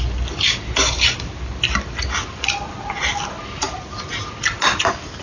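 Metal spoons clinking and scraping against ceramic bowls during a meal: a scattering of sharp clinks, the loudest about four and a half seconds in.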